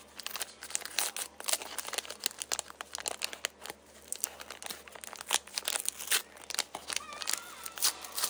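Brown paper bag crinkling and rustling as hands work it open, an irregular run of sharp crackles.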